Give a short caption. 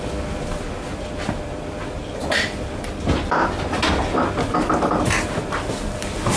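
Hard objects, likely plastic parts and tools, clattering and knocking as they are handled and set down.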